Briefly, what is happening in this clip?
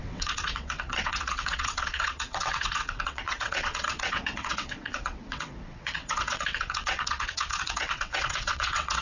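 Fast typing on an NK65 Entry Edition mechanical keyboard with lubed TKC Banana Split linear switches and SA keycaps.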